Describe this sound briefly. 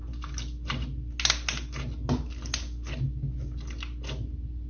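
Stiff, tough putty slime being squeezed and pressed by hand, giving irregular sticky clicks and crackles.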